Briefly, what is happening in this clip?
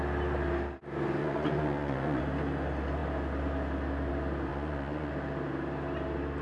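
Bobcat 763 skid-steer loader's diesel engine running steadily while it spreads and grades gravel base rock.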